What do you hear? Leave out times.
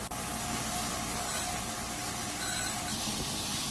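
Bench grinder running with small metal pins held against its grinding wheel.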